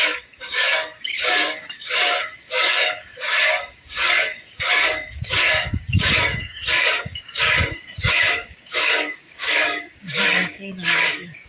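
Milk squirting from a cow's teats into a steel pot during hand milking, in a steady rhythm of about two squirts a second. A few low thumps sound about halfway through.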